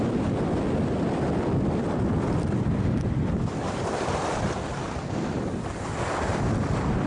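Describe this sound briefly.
Wind rushing over the action camera's microphone as a skier runs downhill at about 50 km/h, mixed with the skis hissing over packed snow.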